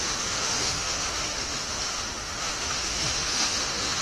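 Steady high-pitched chorus of night insects, an even unbroken trill.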